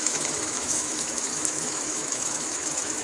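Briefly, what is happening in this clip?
Thick egg kurma gravy bubbling and sizzling in a steel kadai on the stove: a steady, fine crackling hiss.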